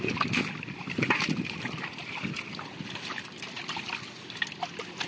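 Shallow water splashing and trickling, with many small irregular clicks and splashes, busiest in the first second or so.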